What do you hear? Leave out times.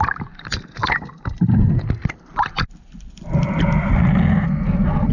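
Sea water splashing and gurgling around an action camera as a spearfisher dives from the surface.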